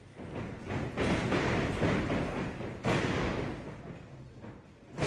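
Thuds and slams of wrestlers grappling in a ring, bodies and feet hitting the ring canvas and ropes. Sharp impacts come about half a second in, about two and a half seconds in and near the end.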